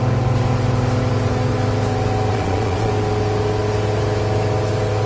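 Motorboat engine running steadily underway: a loud, even drone with a strong low hum and steady higher tones, as heard at the helm.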